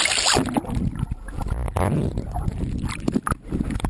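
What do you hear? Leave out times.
Water sloshing and gurgling around a waterproof action camera at the water's surface.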